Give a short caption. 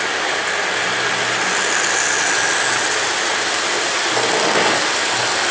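Model trains running on the layout track.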